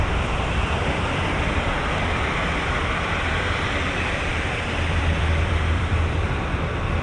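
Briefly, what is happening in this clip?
Steady outdoor wash of surf and wind noise on the microphone.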